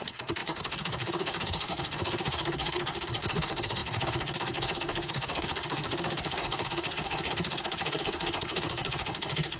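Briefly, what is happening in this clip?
Antique treadle sewing machine stitching fast and steadily during free-motion embroidery.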